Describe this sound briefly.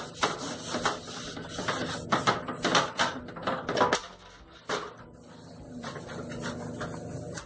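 Water running from a tap into a sink, starting and stopping.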